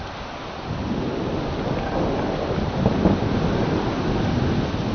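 Wind buffeting an action camera's microphone during a fast mountain-bike descent, mixed with the rumble and rattle of the bike rolling over a dirt trail. A few sharper knocks come about three seconds in.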